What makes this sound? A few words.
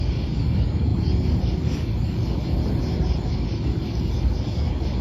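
insects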